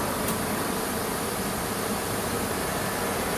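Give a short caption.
Street traffic noise.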